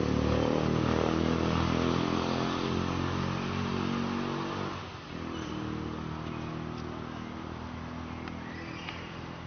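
A motor vehicle's engine running steadily, loud at first, then dropping sharply about five seconds in and carrying on more quietly.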